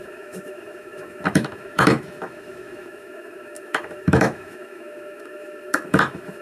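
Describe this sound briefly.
Irregular sharp clicks and taps, about fifteen of them, some in quick pairs or clusters, over a faint steady hum.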